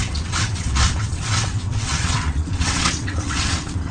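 Hands scrubbing lather into a wet, soapy dog coat: irregular soft squishing swishes, over a low steady hum.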